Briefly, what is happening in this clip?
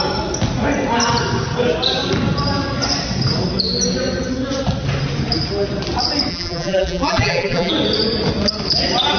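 A basketball bouncing repeatedly on an indoor court floor during a pickup game, with players' voices and calls echoing through a large gym hall.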